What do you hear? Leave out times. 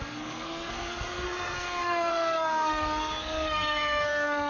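Handheld electric router running as it cuts along a wooden rail: a loud, steady motor whine whose pitch sags as the bit bites into the wood and climbs back as it frees up, several times over.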